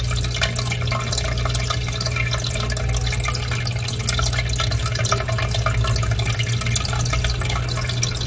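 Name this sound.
aquarium bubbler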